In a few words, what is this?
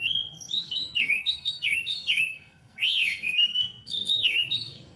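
thrush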